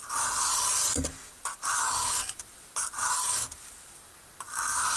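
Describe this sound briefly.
High carbon steel knife blade stroked back and forth across an oiled honing stone, scraping.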